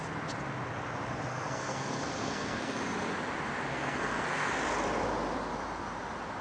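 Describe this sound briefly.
Cars passing on a road, a steady rush of tyre and engine noise.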